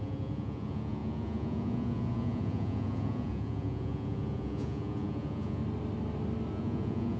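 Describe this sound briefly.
Cabin sound of a GolAZ-5225 diesel bus on the move: the engine runs steadily.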